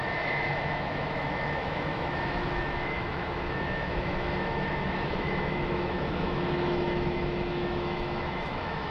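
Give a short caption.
Eurowings Airbus A319's two IAE V2524-A5 turbofans at taxi power as the airliner rolls past: a steady jet whine with several held high tones.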